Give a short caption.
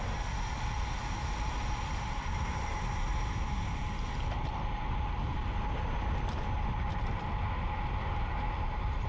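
Wind rushing over the camera microphone of a moving road bike.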